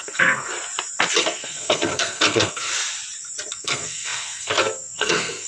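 Crickets chirping steadily in the night background, with scattered short knocks and scuffs from someone walking and handling things.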